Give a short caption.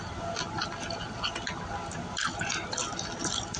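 Close-up chewing and mouth sounds of someone eating fried chicken, with scattered small clicks and taps from handling the food.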